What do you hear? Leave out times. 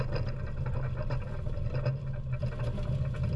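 ATV engine running steadily as it drives over rough, rutted ground.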